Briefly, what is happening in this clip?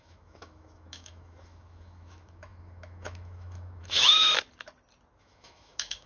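Power drill/driver backing out the ignition coil's mounting bolts.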